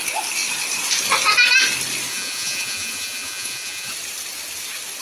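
Steady rain falling, with a cluster of short, high-pitched squeals about a second and a half to one and a half seconds in.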